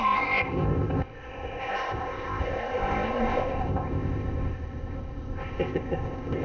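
Two-stroke snowmobile engine revving in bursts: a high held engine note that cuts off about half a second in, then another rev that climbs, holds for a couple of seconds and falls away, with a lower rough engine rumble between.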